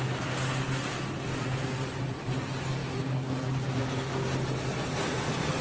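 Miniature park train running, heard from on board: a steady motor hum with a constant low tone over a rolling, rumbling noise.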